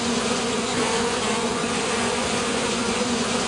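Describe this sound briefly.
A dense cluster of bees buzzing.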